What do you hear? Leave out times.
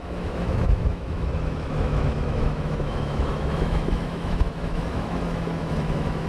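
Quad bike engine running steadily while riding, with heavy wind rumble on the microphone.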